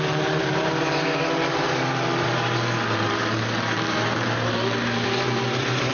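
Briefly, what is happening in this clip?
Race cars running laps in a U-Car race on a dirt oval. Several engines are heard at once, each rising and falling in pitch as it passes.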